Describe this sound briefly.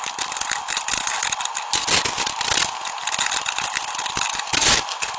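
Small plastic Cobi building bricks clicking and clattering as they are sorted on a tabletop and snapped together, a dense run of quick irregular clicks, with a steady faint hum underneath.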